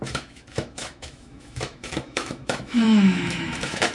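A deck of cards being shuffled by hand, overhand, the cards slapping against each other in a run of short irregular clicks, about three a second, stopping about three seconds in.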